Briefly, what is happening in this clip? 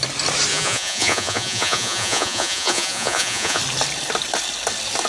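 Dry kindling, grass and a plastic bag being handled by hand to light a campfire.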